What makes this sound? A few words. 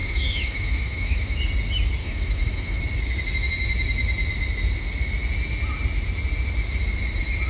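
cicada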